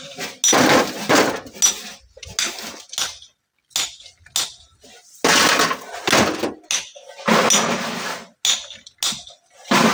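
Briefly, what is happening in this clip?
Rocks and gravel knocking and clattering as they are loaded by hand into wheelbarrows: irregular sharp knocks, with a few longer rattling stretches.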